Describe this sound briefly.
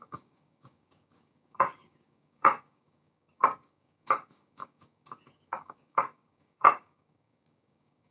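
Hands coating a ball of ube halaya dough in sesame seeds inside a ceramic bowl: fingers and the dough ball knock and click against the bowl in about a dozen sharp, irregular taps.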